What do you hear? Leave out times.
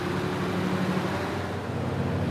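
Four-wheel-drive engines revving and labouring as the vehicles crawl through a muddy, water-filled rut, with tyres churning mud and water. The sound grows louder as they come closer.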